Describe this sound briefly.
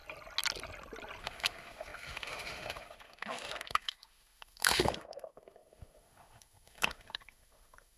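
Water rushing and gurgling as heard by an underwater camera.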